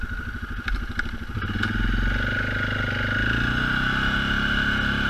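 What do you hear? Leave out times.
Suzuki KingQuad 500 ATV's single-cylinder engine putting evenly at low speed.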